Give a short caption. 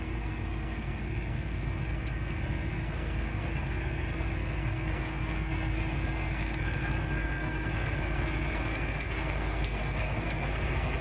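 Massey Ferguson 6615 Dyna-6 tractor's four-cylinder diesel engine running steadily under load while pulling a Krone round baler, which is working as it picks up grass.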